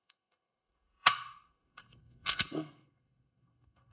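Sig P365 pistol, fitted with an IMT flat trigger and Mcarbo spring kit, being dry-fired. It gives a few sharp metallic clicks of the trigger breaking and resetting: a loud click about a second in, and a close pair about two and a half seconds in.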